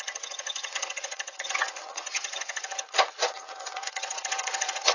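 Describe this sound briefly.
Metallic clicking and rattling from an engine hoist and its lifting chain as an engine is hoisted out of a car's engine bay, thin-sounding with no low end.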